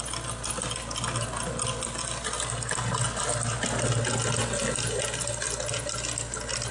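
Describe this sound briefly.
Kubota MX5000 tractor's diesel engine running steadily while its rear rotary tiller churns the soil, a dense metallic rattling and clicking over the engine's low hum.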